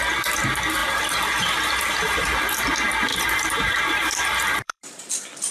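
Bathroom sink tap running, water pouring steadily into the basin with a few small knocks and splashes. It cuts off suddenly about four and a half seconds in, leaving only a few faint taps.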